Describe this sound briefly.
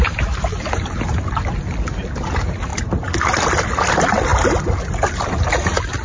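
Sea water sloshing against shoreline rocks under a low rumble, with a few knocks.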